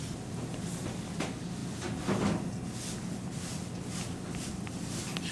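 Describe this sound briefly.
Kitchen knife slicing through peeled orange segments and knocking on a plastic cutting board: several soft knocks.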